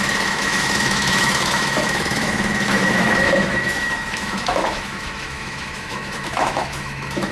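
Thermomix TM6 motor spinning the Cutter attachment's slicing disc with a steady whine while cabbage wedges are pressed through the feeder tube and sliced thick. The cutting noise drops away about three and a half seconds in, leaving the motor whine with a few knocks from the pusher and feeder tube.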